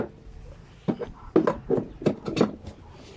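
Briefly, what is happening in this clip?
Lawnmower handle tubes being pushed and worked into the sockets of the plastic mower deck.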